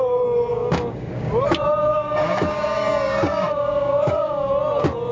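Football supporters chanting in unison, holding a long sung note that swoops up into it and falls away near the end. A steady beat of claps or drum hits comes a little more than once a second.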